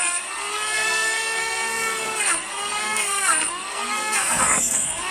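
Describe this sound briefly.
Electric hand planer running as it shaves a wooden beam, its whine repeatedly dropping and rising in pitch as the blades bite into the wood and free up again.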